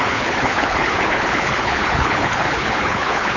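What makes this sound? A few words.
rain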